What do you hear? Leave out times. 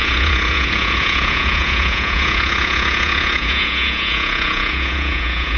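Go-kart engine running at speed, recorded from a camera mounted on the kart, with heavy wind buffeting on the microphone.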